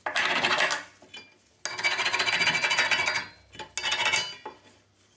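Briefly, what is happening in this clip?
A steel trowel blade being scrubbed by hand with an abrasive to take off rust.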